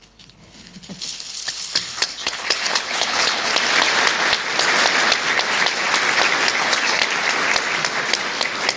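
Audience applauding: the clapping starts about half a second in, swells to a full round with a few sharp individual claps standing out, and stops fairly suddenly near the end.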